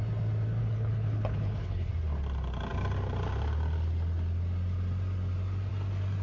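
Side-by-side UTV engine running steadily while driving, heard from inside the open cab. About two seconds in, the engine note drops lower as it eases off.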